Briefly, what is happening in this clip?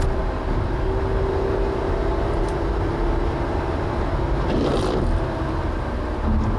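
A car being driven on wet roads: a steady low road rumble under the engine's hum, which rises and falls in pitch as the car speeds up and slows. A few short knocks and a brief whoosh sound over it.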